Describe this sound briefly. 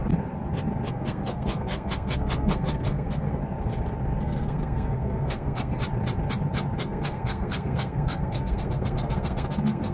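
Marker tip rubbing on sketchbook paper while colouring.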